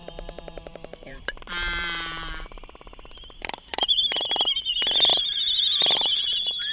United States Minor Outlying Islands - Laysan albatross dancing ...
Laysan albatross dancing ... Sand Island ... Midway Atoll ... bird calls ... Laysan albatross ... red-tailed tropic birds ... open lavalier mics on mini tripod ... background noise ... some windblast ... traffic ... voices ...
16 March 2012, ~19:00